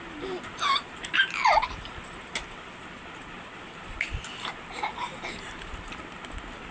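A baby's high-pitched squeals and babbling, a cluster of quick sliding cries about half a second in, then a shorter one midway.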